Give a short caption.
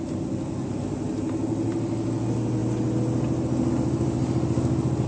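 Scania truck's diesel engine running steadily as the truck drives over a rough gravel quarry road, heard from inside the cab.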